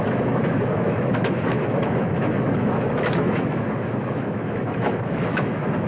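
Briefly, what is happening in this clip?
A loud, steady, low noise with a few faint clicks through it.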